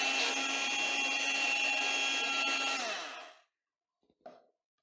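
Electric hand mixer's motor running steadily, then switched off about two and a half seconds in and winding down with a falling pitch to a stop, followed by a few faint handling knocks. The mixer is running on test after its broken power cord was reconnected, and it works.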